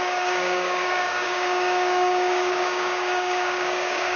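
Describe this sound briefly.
Electric router starting up.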